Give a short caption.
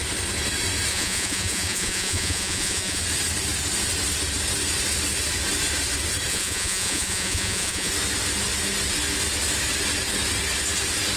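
Loaded covered hopper cars of a freight train rolling past, a steady, unbroken rumble of steel wheels on the rails.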